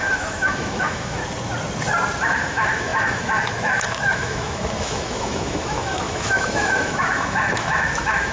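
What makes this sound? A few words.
bird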